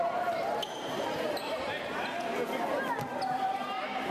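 Voices and chatter echoing around a school gymnasium, with a few thuds of a basketball bouncing on the hardwood court.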